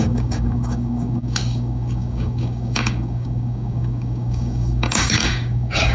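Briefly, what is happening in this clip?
A few scattered soft clicks and taps of hands handling small objects on a tabletop, over a faint steady hum.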